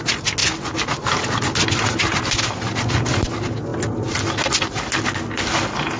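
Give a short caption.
Chopped nuts and pumpkin seeds crackling and clicking as they dry-roast in a hot frying pan, stirred and scraped around the pan with a spatula. The crackling is the sign that the nuts have begun to toast.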